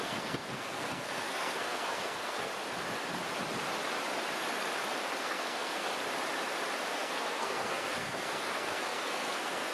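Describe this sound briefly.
Shallow river running over a stony bed, a steady rush of water.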